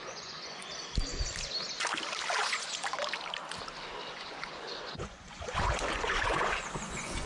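Shallow creek water trickling and splashing, with a few sharp clicks, the loudest a little over one and a half seconds in, and a louder stretch of splashing about five and a half to six and a half seconds in.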